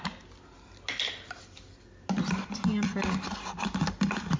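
Pampered Chef Deluxe blender grinding roasted hazelnuts: quiet at first, then from a little over two seconds in the motor hums while the ground nuts rasp and tick against the jar in a dense, irregular run.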